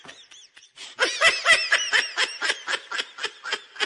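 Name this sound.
laughter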